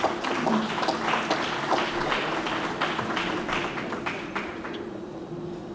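Scattered audience applause, many irregular hand claps, dying away about four seconds in.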